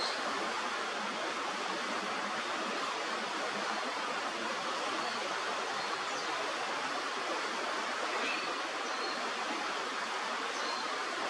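Mountain river water rushing steadily, an even hiss of flowing water.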